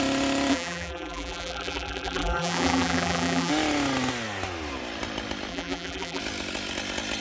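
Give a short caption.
Stihl MS880's big two-stroke chainsaw engine idling.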